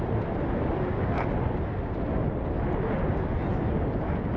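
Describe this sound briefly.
Wind buffeting the microphone: a loud, steady, rumbling rush.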